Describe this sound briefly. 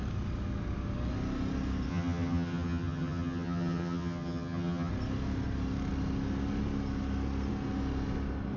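ATV engine running steadily under way, its pitch drifting slightly up and down with the throttle.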